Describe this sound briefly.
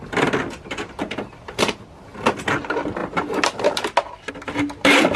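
Scattered knocks, clicks and rattles of hands at work: a loose plywood panel being handled and cables pulled about inside a wooden box.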